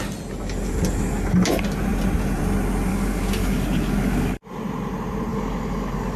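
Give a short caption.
Excavator's diesel engine running steadily.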